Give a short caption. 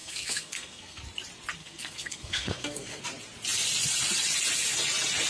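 Hands swishing roasted green gram around in water in a steel bowl, with small splashes and clicks.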